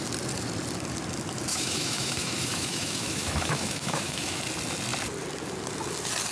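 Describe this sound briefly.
Beef burger patties sizzling in a small frying pan on a gas canister stove: a steady frying hiss that jumps louder and quieter in abrupt steps several times.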